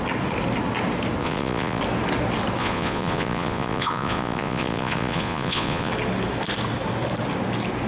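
A person chewing and biting fried chicken with a full mouth, with occasional sharp clicks and crunches every second or two.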